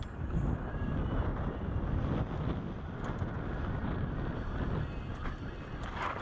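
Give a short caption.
Heavy wind buffeting on the microphone mixed with tyre rumble and small rattles from riding fast down a dirt singletrack trail.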